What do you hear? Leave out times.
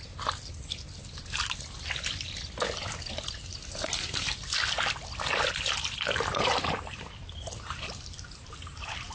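Hands working through wet mud and shallow muddy water.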